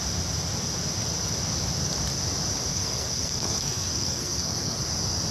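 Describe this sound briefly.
Steady, high-pitched insect chorus in a tropical garden, over a low rumble of wind on the microphone.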